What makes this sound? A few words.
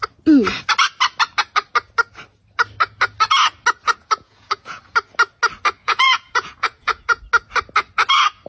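chicken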